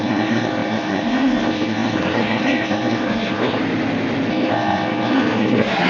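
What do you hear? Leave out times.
Steam locomotive running at speed, its whistle sounding a series of long blasts, each a chord of several steady notes, over the rushing noise of the train.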